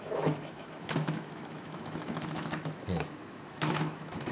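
Blue plastic hard case of a Bosch 108-piece household tool kit being tipped up and moved, with the tools clicking and knocking in their moulded plastic slots in a series of separate knocks, a cluster near the end.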